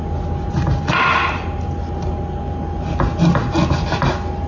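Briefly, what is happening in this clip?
Kitchen knife cutting the peel off a lemon against a wooden cutting board: runs of short scraping cuts.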